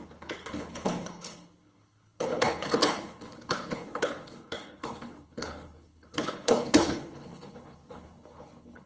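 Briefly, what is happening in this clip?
Torx 20 screws being backed out of a pressure washer's plastic housing with a screwdriver, and the plastic feet handled and worked loose.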